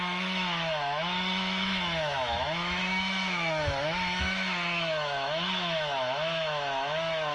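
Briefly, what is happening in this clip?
Stihl two-stroke chainsaw cutting through a palm trunk at the stump.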